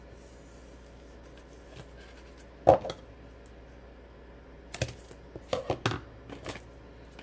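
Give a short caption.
Scissors snipping double-sided foam tape, a few short sharp cuts spread out between long quiet stretches. Small clicks and rustles come from the tape and card being handled.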